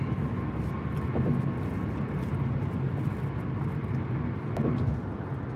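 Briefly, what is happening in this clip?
Steady low road and engine rumble inside a car cruising at highway speed, with a faint steady high whine and scattered small ticks.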